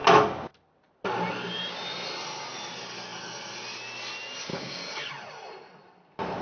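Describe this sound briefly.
Electric miter saw cutting through a treated lumber board.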